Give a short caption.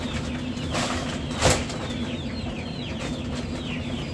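Many chicks in brooder cages peeping at once, a dense chorus of short falling chirps.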